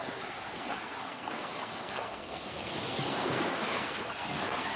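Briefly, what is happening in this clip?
Small Black Sea waves breaking and washing up on a sandy beach.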